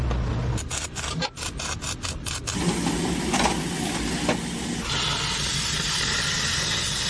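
Construction-site machinery and tool noise in abrupt cuts: a diesel engine running steadily and low, then a run of sharp knocks about a second in, then a steady hissing noise through the second half.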